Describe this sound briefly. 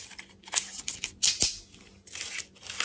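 Plastic lollipop wrappers and a Chupa Chups Crazy Dips pouch crinkling and tearing as hands handle them, in three bursts of rustling with quieter, scattered crackles between.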